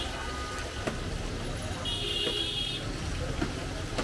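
Street traffic noise with a steady low rumble, and a vehicle horn sounding once for about a second around halfway through; oil sizzling in a wide frying pan under it, with a few light clicks.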